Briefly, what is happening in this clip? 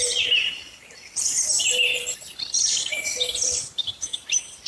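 Woodland birds singing, several songbirds overlapping in a busy chorus of short chirps and trills, with a few faint lower calls now and then.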